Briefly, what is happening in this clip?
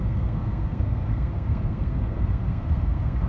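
Steady airliner cabin noise from a window seat beside the wing of an Airbus A350-900: a low rumble of airflow and the Rolls-Royce Trent XWB engines during descent.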